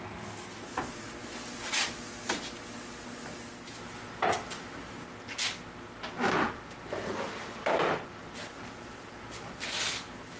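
Sharp wooden knocks and clunks from an antique mahogany fall-front desk as it is handled and its slant lid is swung shut. There are about seven separate knocks, the loudest about six and a half and seven and a half seconds in.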